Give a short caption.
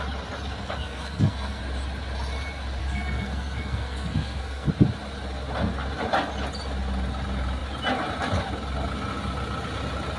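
Diesel engines of a loaded Isuzu light dump truck and a Kobelco excavator running with a steady low rumble as the truck pulls away over rough ground.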